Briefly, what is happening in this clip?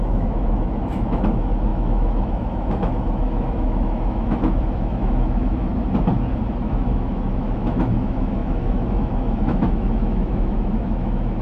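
Keihan Keishin Line electric train running, heard from inside the car: a steady rumble of wheels on the rails, with occasional short clicks.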